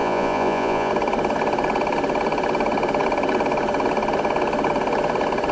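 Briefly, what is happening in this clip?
Steady mechanical whirr with a fast, even clatter, the running noise of a film projector.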